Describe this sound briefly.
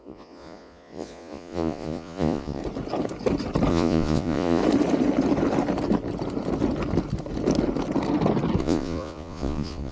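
Mountain bike descending a rough, rocky forest trail: tyres rumbling and crunching over dirt and rocks, with the bike rattling and knocking over bumps.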